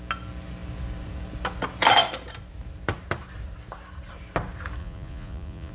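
Metal cookware clinking: a pot lid and utensils knocking against a cooking pot in scattered clicks, with one louder ringing clatter about one and a half seconds in, over a steady low hum.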